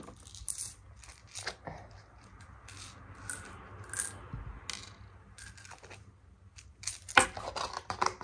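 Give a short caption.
Medicine packaging being handled as pills are taken out.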